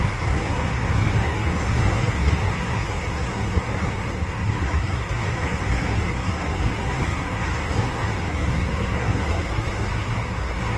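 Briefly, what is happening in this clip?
Wind rushing over the camera microphone on a moving motorcycle, a steady low buffeting roar with the bike's engine and tyres running beneath it at cruising speed.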